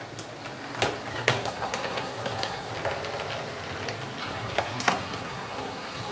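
H0-scale model electric locomotive running over the track and points: a low motor hum and rolling noise that grow louder as it approaches. Irregular sharp clicks come from the wheels crossing rail joints and turnout frogs, the loudest about one and a half seconds in and about five seconds in.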